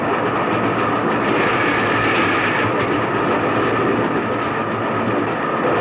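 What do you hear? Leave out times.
Steam train on the rails.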